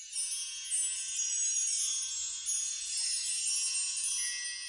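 Soft, high, shimmering chime tones, many ringing and overlapping at once, fading in at the start.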